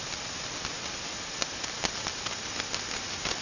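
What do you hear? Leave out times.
Steady hiss with scattered small clicks and ticks as pieces of blue painter's tape are torn off and pressed onto paper plans laid on foam board.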